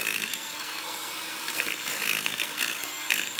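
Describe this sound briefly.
Electric hand mixer running steadily, its twin beaters whipping butter, sugar and egg yolks into a smooth cake batter, with a few sharp clicks along the way.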